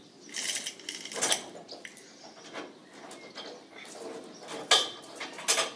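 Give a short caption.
Manual chain hoist being worked to lower a steel car body onto its chassis: repeated bursts of chain rattle and ratchet clicking, with a few sharp metal knocks.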